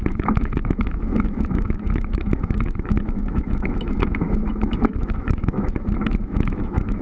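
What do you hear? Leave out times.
Surly Moonlander fat-bike rolling over snow, heard close up from a camera on the bike: a continuous loud rumble with many small crunches and rattling clicks.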